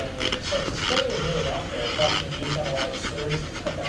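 Close mouth sounds of a person chewing and crunching a mouthful of cornstarch: a run of small, crisp, irregular clicks, faint overall.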